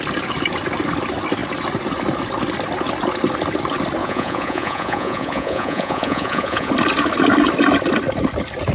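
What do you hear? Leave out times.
A 1975 American Standard Cadet toilet flushing a bowl loaded with wood ash.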